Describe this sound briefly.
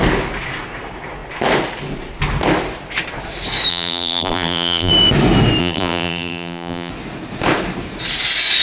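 Diwali fireworks going off: sharp firecracker bangs at irregular intervals.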